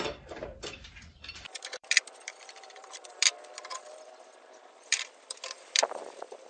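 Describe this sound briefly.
Steel F-clamps and bar clamps being unscrewed and lifted off a steel lathe bed: scattered, irregular metallic clicks and clinks with a few short scrapes.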